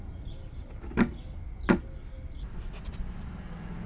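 Wooden lid of a handmade box on leather hinges knocking shut: two sharp wooden knocks about two-thirds of a second apart, over a steady low rumble.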